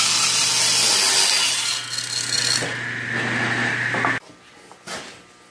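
Table saw ripping along the edge of a soft pallet-wood board. Its motor hum runs on steadily after the cut, then stops abruptly near the end.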